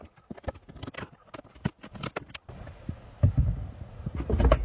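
Light, irregular clicks and taps of a screwdriver working the screws out of the plastic glove-box surround, about a dozen over the first two and a half seconds. After that come dull, low bumps of handling.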